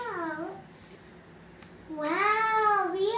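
A young girl's wordless voice: a short rising-and-falling 'ooh' at the start, then a longer, wavering sung or hummed note from about halfway through.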